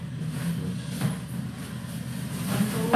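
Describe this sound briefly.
Metal-framed lottery-ball case being shut and handled.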